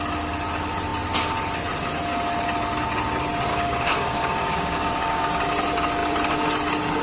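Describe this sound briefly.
PM-200 milling machine with a 3 HP motor running while drilling a hole in steel plate: a steady mechanical hum with several whining tones that break off and come back, and scattered sharp ticks.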